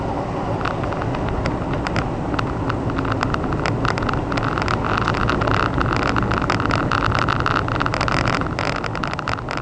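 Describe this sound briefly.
Vehicle driving on a rough, stony road: steady road and engine noise with a constant crackle of small sharp clicks, like gravel and stones knocking under the tyres.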